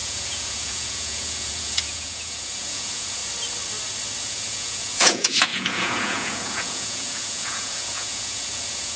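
A single AR-15 rifle shot in .223 Remington about five seconds in, sharp and loud, followed by a brief rolling echo that dies away within about a second and a half.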